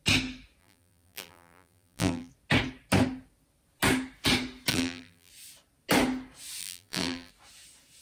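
About ten sharp knocks on the particleboard top panel of a flat-pack chest of drawers, in uneven groups of two and three, each with a short ringing hum from the board.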